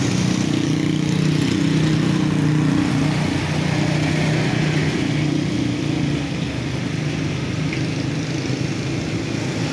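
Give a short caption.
Road traffic on a wet road: motorcycle and car engines swelling and fading as vehicles pass one after another, over a steady hiss of tyres on wet asphalt.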